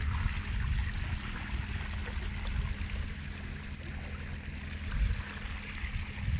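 Water rushing and splashing along the hull of an inflatable boat moving under an electric trolling motor, with a steady low hum and an uneven low rumble underneath.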